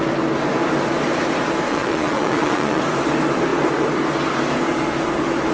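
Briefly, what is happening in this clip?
Boeing 777 airliner's jet engines giving a steady roar as it climbs away after takeoff, with a steady humming tone underneath.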